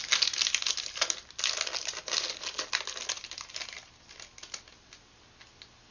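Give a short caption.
A sealed pack of 1992 Country Classics trading cards being torn open by hand.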